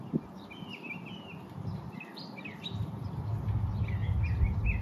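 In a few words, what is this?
birds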